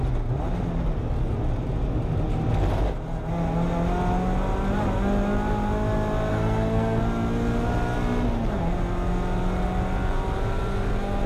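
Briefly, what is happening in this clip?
1994 Mazda Miata's 1.8-litre four-cylinder engine pulling hard on track, its revs climbing steadily and falling briefly at each gear change before climbing again. A constant heavy rumble of wind and road noise lies underneath.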